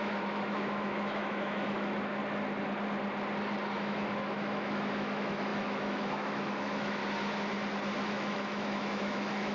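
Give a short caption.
Loud steady shop-floor machinery noise in an induction-furnace plant: a continuous low electrical hum over a dense roar.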